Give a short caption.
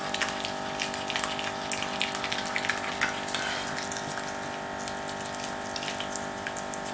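Jack Russell terrier chewing a raw squirrel carcass.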